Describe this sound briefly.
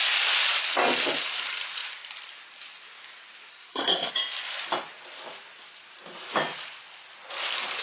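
Bubble wrap crinkling and rustling loudly as it is pulled off a saucepan.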